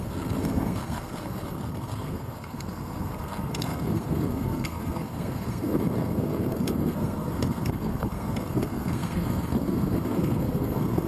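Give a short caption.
Wind buffeting the microphone of a handlebar-mounted GoPro Hero 2 on a moving bicycle, a rumbling noise that swells and eases, mixed with road noise and traffic on the street.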